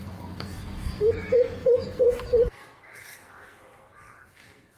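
Greater coucal giving its deep hooting call: about five low, loud 'coop' notes in quick succession, starting about a second in.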